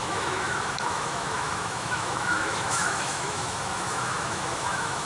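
Outdoor park ambience: a steady background hum with faint distant calls, and one short sharp tick about half a second in.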